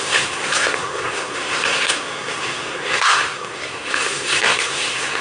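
Hands handling a cloth diaper on a stuffed toy: soft fabric rustling with several light clicks and taps, the sharpest about three seconds in.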